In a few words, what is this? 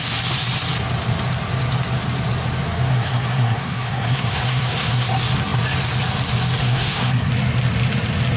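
frying pan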